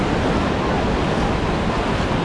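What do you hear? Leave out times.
Steady wash of surf with wind on the microphone, and indistinct voices of people in the background.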